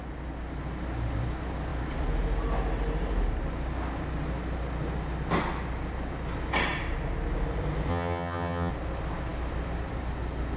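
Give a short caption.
A steady low mechanical rumble, with several sharp knocks or clicks scattered through it.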